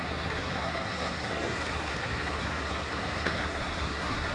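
Steady outdoor background noise with a low rumble, and one short sharp click about three and a half seconds in.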